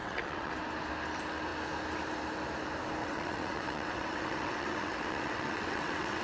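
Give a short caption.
A heavy vehicle driving past.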